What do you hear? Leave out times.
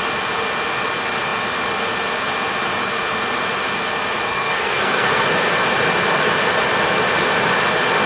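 Heating burner running.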